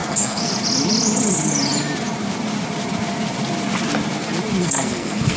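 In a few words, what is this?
bird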